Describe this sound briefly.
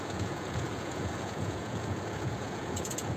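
Heavy rain beating steadily on a car's roof and windshield, heard from inside the car as an even hiss.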